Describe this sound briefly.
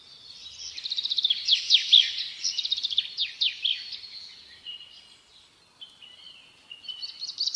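A songbird singing.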